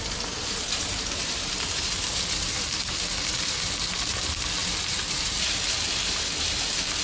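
Steady frying sizzle from hot pans: butter melting into a skillet of roasted diced delicata squash, with tautog fillets searing alongside. A couple of light clicks sound over the hiss.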